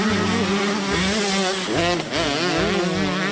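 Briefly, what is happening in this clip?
Several motocross dirt bikes racing. Their engines rev up and drop back again and again as the riders work the throttle and shift gears, with the pitch rising and falling repeatedly.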